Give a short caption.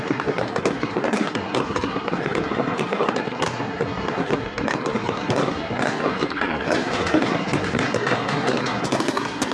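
Many fireworks and firecrackers going off at once across a city: an unbroken crackle of overlapping bangs and pops, many close together.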